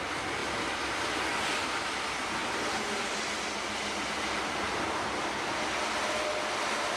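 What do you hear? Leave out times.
Steady road noise and engine sound of heavy trucks driving at speed on a highway.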